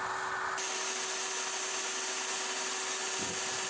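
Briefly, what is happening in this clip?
An electric blower running steadily, forcing air into a glowing charcoal forge: an even rush of air over a constant motor hum.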